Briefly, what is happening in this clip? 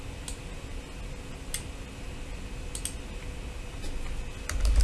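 Typing on a computer keyboard, entering a password.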